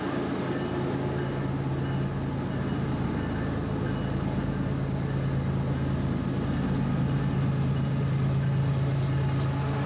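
CSX freight train's diesel locomotives approaching and passing at close range: a steady low engine drone that grows louder in the second half, joined by wheel and rail noise as the lead units go by.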